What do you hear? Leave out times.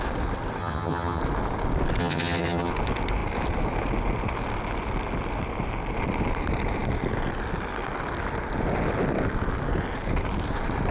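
Blokart land yacht sailing fast across a cracked dry lakebed: strong wind buffeting the microphone over the rumble of its wheels rolling on the hard playa, with a few short, sharper rushes along the way.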